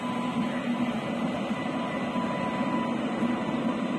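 Indian Railways electric locomotive running past close by: a steady running hum with a thin, steady high whine over it.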